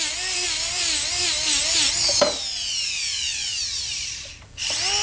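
Dental lab handpiece spinning a Robinson bristle brush with polishing compound against a silver-soldered wire joint, its whine wavering in pitch as the brush is pressed on the work. About two and a half seconds in it stops and winds down, then starts up again and runs steadily near the end.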